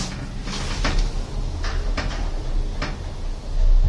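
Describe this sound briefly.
Old Hammond & Champness lift.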